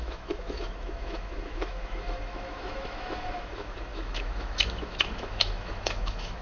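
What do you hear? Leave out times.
Close-miked chewing and crunching of crisp battered fried rings, a quick run of small crunches over a deep low rumble.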